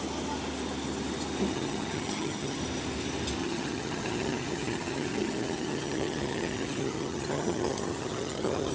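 Truck-mounted arch-roof roll-forming machine running steadily as it feeds out a long steel panel, a continuous low mechanical rumble with a couple of small knocks.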